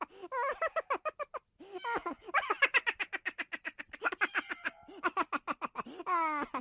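A person laughing hard and high-pitched in rapid, repeated bursts, with a brief pause about one and a half seconds in.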